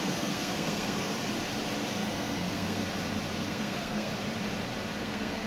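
VW Passat B6 engine idling on a chassis dynamometer just after a power run, with the dyno's cooling fan blowing steadily over it; an even, unbroken hum with no revving.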